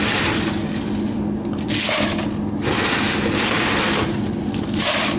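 Fresh spinach leaves being handled and dropped into a bowl on a kitchen scale: soft rustles, about one and a half seconds in and again near the end, over a faint steady hum.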